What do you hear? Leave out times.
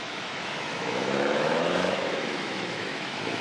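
City street traffic: a steady wash of noise from passing cars and other motor vehicles.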